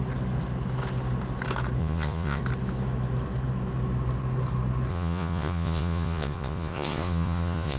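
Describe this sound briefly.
Boat outboard motor running at a steady drone while the boat is under way.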